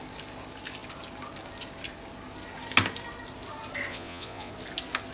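Gloved hands peeling the skin off a boiled beef tongue: small wet clicks and squelches, with one sharp click about three seconds in.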